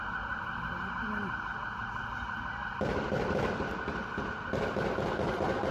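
A siren holding a steady high tone, with two bursts of rapid gunfire, the first about two and a half seconds in and a louder one near the end.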